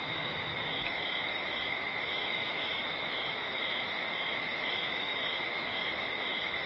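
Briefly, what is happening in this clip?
Night insect chorus of crickets.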